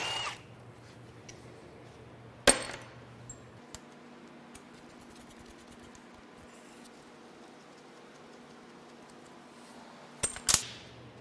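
A cordless impact wrench whirs briefly on an oil-pump bolt of a Ford 300 straight six, loosening it. Then come sharp metal clinks and clanks as the bolts and the pump are handled: a loud one about two and a half seconds in and two close together near the end.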